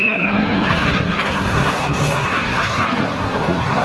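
Škoda Fabia R5 rally car's turbocharged four-cylinder engine running hard as the car approaches and passes through the corner, with its tyres hissing on the wet tarmac. A steady high whine stops about half a second in.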